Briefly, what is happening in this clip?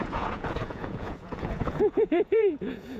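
Mountain bike rolling fast down a rocky dirt trail: tyres crunching over dirt and stones, with the bike rattling over the bumps in an irregular clatter.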